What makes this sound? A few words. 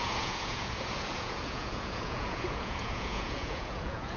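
waves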